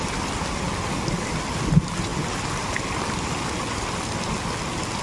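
Steady rushing outdoor noise from the field footage, with one short thump about two seconds in.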